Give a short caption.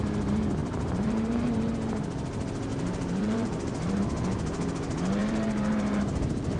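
Helicopter rotor and engine noise with an off-road race truck's engine below.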